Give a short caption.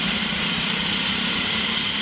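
Small kart engine running at speed, heard from a camera mounted on the kart itself.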